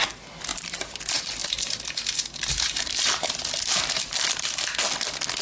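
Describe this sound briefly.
A Panini Adrenalyn XL Calciatori booster pack being crinkled and torn open by hand.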